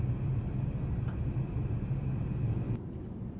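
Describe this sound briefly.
Steady in-flight cabin noise of an Airbus A380 at cruise: a loud low drone of airflow and engines.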